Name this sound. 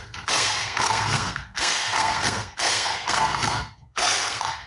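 toy gun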